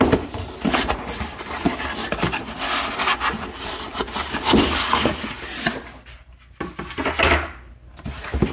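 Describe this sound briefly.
Corrugated cardboard laptop box being handled and opened by hand: irregular rustling and scraping of cardboard sliding against cardboard, with many sharp taps and clicks from flaps and edges.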